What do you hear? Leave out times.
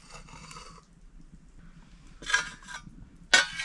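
Metal pots and utensils clattering: a string of short clinks and scrapes, some coming in quick runs of several strokes.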